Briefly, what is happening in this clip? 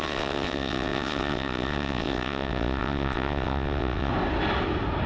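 Airbus A310 twin-engine jet at takeoff power: a steady turbofan whine that builds into a loud roar with a deep rumble as the airliner climbs past.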